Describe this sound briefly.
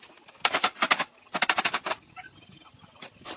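Metal clanks and rattling clicks as steel tools are picked up and set down on a sheet-steel door panel.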